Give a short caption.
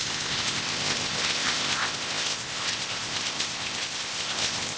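Hail and rain pelting a wet paved path: a dense, steady patter of countless small impacts.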